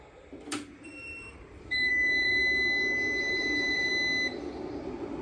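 Fronus hybrid solar inverter's buzzer sounding as the unit powers up: a faint short chirp, then one steady high beep lasting about two and a half seconds. A steady hum starts along with the beep and carries on after it.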